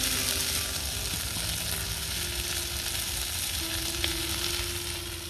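Bacon and onion sizzling steadily in a hot frying pan, the sizzle easing off near the end.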